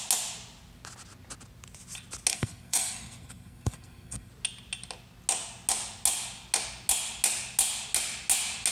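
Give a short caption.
Hammer tapping the distributor drive gear onto its shaft on a 1969 Jaguar E-Type engine, driving it home.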